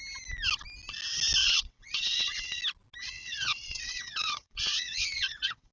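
Peregrine falcon chicks, about two weeks old, giving high-pitched begging calls in a string of short, repeated cries, many falling in pitch at the end, while the adult feeds them. A harsher, louder screech comes about a second in.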